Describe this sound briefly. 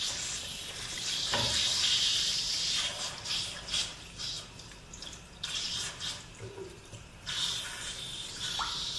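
Running tap water for a hair wash, splashing unevenly for a long middle stretch.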